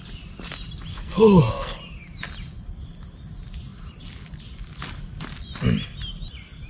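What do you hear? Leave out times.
Steady high-pitched insect chorus.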